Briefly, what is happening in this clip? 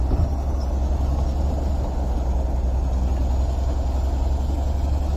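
Crawler bulldozer's diesel engine running steadily with a deep low rumble as the dozer moves over coal.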